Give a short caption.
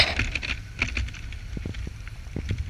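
Wooden dog sled pulled by huskies running over a snowy trail: a steady low rumble of the runners on snow, with frequent knocks and rattles from the sled frame.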